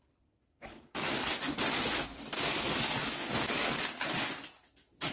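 Crumpled brown kraft packing paper rustling and crackling as it is pulled out of a cardboard box, in a loud stretch starting about half a second in and ending a little after four and a half seconds in with one last short crackle.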